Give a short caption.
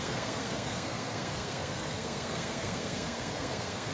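River rapids and waterfall: water pouring over rock slabs and crashing into white water, a loud steady rush.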